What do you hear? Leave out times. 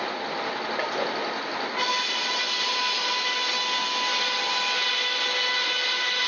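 Sawmill breast-bench circular saw running and ripping a length of timber into a board.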